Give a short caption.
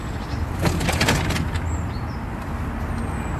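Chopped vegetables tipped from a bowl onto hay and wood-shavings bedding.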